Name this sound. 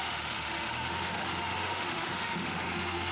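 backhoe loader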